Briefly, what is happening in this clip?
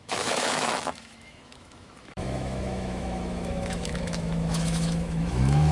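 A car tyre crushing a foil-wrapped chocolate figure with a brief loud crackling crunch. After a cut, a car engine runs steadily as the wheel rolls onto a pineapple, bananas and dragon fruit.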